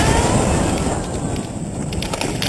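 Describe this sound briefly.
Air rushing over the microphone of a hang glider's camera, dying away as the glider slows to land.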